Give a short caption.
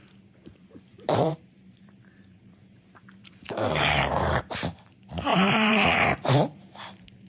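French bulldog grumbling and moaning in short bursts.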